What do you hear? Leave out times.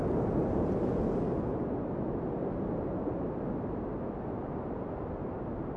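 Steady low rushing of wind, with no tune or rhythm.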